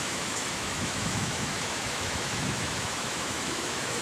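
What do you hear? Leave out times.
Heavy downpour falling steadily: a dense, even hiss of rain on the street and lawn.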